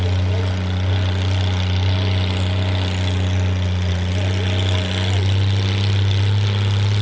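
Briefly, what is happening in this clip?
Antique International tractor engine under steady load, pulling a weight-transfer sled at a held pace.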